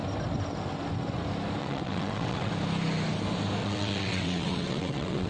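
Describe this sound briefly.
Wind and road noise on the microphone of a moving bicycle.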